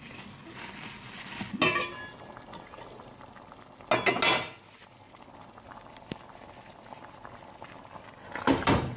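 Metal pot lid clinks with a ringing tone about one and a half seconds in, then clatters loudest a couple of seconds later as it is lifted off and set aside, under the low bubbling of lentil dal simmering in the steel pot. Another short clatter of metal comes near the end.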